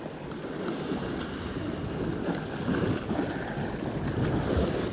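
Ocean surf surging and washing against a rock ledge, with wind buffeting the microphone.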